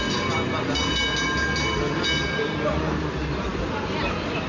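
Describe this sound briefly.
Red heritage street tram passing close by on its rails.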